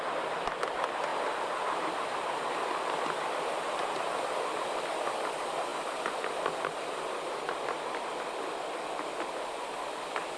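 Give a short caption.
A 7¼ in gauge miniature steam train, locomotive 5806, running along the track, heard from a passenger car. Its wheels roll steadily on the rails with scattered sharp clicks, some of them at the rail joints.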